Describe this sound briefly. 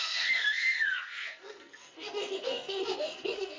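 Toddler splashing the water in a plastic baby bathtub and laughing.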